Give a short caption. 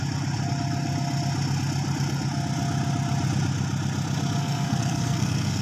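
A diesel locomotive hauling a container freight train runs past with a steady low engine drone.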